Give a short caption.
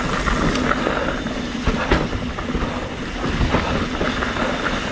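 Trail noise from a 2021 Trek Slash 7 mountain bike on dirt singletrack: tyres rolling over dirt and rock with frequent small clicks and rattles from the bike, under a steady rushing noise.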